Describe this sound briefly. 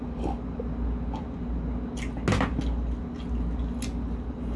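Close-up chewing and wet mouth sounds with small scattered clicks, from eating a leaf-wrapped bite of bulgogi.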